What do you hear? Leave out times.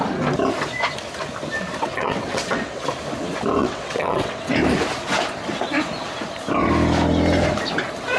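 Domestic pigs grunting in short, scattered calls.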